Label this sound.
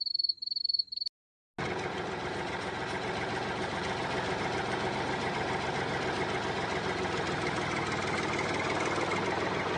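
tractor engine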